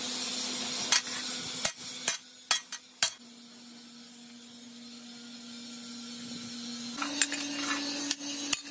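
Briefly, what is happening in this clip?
Hand hammer tapping on steel plate in scattered strikes, some in quick clusters, as a curved steel band is worked onto a flat plate. A steady hum runs underneath and shifts in pitch a few times.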